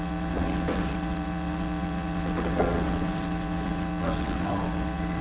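Steady electrical mains hum on the recording, with a few faint, scattered sounds from the seated audience.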